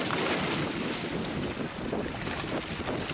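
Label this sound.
wind noise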